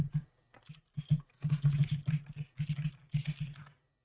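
Computer keyboard typing: a few keystrokes, a short pause about half a second in, then a quick, steady run of key presses that lasts until near the end.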